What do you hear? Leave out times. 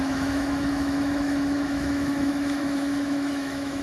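Liebherr PR 746 crawler bulldozer working, its diesel engine running steadily under a single steady whine that drops out briefly a few times.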